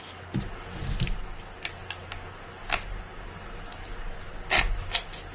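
Shimano Baitrunner 12000D anti-reverse lever being twisted back and forth with needle-nose pliers, giving scattered metallic clicks and scraping. The grating comes from salt corrosion built up around the seized lever shaft.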